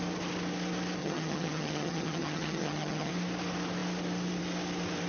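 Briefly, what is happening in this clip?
Motorboat engine running at a steady speed over the rush of water and wind.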